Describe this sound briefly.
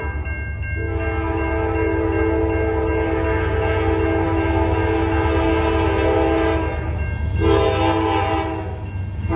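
A Norfolk Southern GE C44-9W diesel locomotive's multi-chime air horn sounds long, long, short, long, the grade-crossing signal, dropping in pitch as the locomotive passes.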